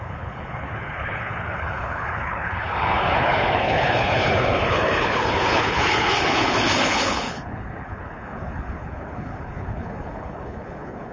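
Boeing 737 on final approach passing low overhead on its CFM56 turbofans. The engine roar swells and peaks, with the fan whine falling in pitch as the jet goes by. About two-thirds of the way in it cuts to a quieter, steady jet rumble.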